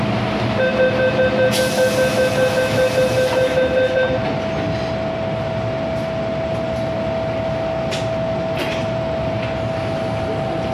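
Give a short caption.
MTR Island Line M-Train at a station.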